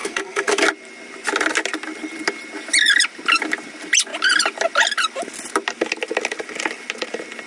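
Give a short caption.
A cloth scrubbing a white plastic drawer: brisk rubbing strokes with repeated short squeaks of the cloth dragging on the plastic, in bursts that stop and start.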